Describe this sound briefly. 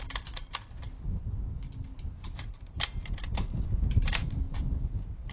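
Irregular metallic clicks and clacks of a KRG bolt-action rifle being handled, with its bolt and AICS-pattern metal magazine worked to clear a feeding problem that the shooter blames on the magazine but that lay in the chassis's magazine adjustment. Wind rumbles on the microphone underneath.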